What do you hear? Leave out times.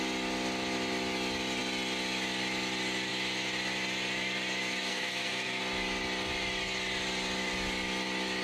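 Bosch Aquatak 110 electric pressure washer running under load, its motor and pump humming steadily under the hiss of the Autoglym foam lance spraying snow foam.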